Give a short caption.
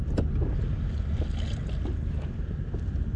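Small outboard motor on an inflatable boat running steadily at low speed, with wind on the microphone. A few short clicks and knocks come through now and then.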